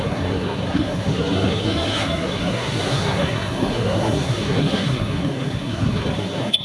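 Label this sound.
traffic noise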